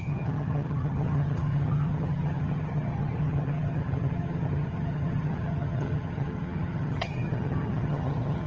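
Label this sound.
softball bat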